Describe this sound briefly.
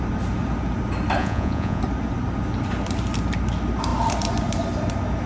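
Steady low rumble of background noise.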